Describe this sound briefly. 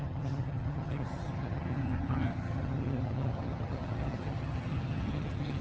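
Road traffic.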